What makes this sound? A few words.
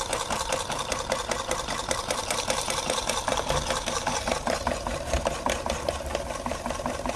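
meat grinder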